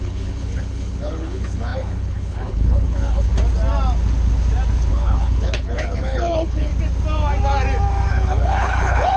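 Sportfishing boat's engines running with a steady low drone that gets louder about two and a half seconds in, under crew shouting. Near the end one long drawn-out shout rises above the rest.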